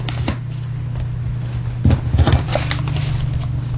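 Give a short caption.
Playing cards being handled and laid on a wooden table: a few sharp clicks and taps.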